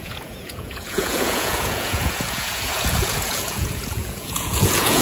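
Small waves washing up on a sandy shore, two soft surges of surf, the second one near the end and louder, over a low buffeting of wind on the microphone.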